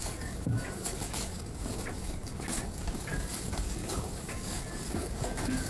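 Shiny metallic foil gift wrap crinkling and ripping as it is pulled off presents by hand, in irregular rustles and sharper rips, with a louder thump about half a second in.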